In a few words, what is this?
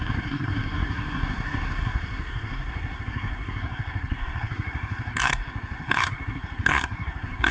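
ATV engine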